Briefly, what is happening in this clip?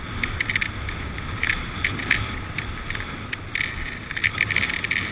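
Runners of a dog sled sliding over packed snow as a husky team pulls it at speed.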